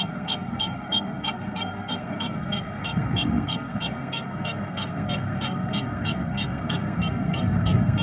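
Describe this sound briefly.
Diesel engine of a Kubota DC-70 Plus combine harvester running steadily.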